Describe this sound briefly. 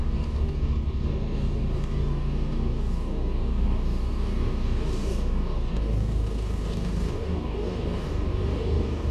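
Scania N230UD double-decker bus heard from inside the passenger saloon while under way: the five-cylinder diesel engine's steady low drone, its note shifting a few times, with a few faint clicks and rattles from the bodywork.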